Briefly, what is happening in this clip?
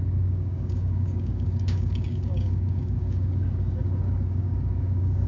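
Steady low drone of a ship's engines, heard from the open deck with wind rumbling on the microphone.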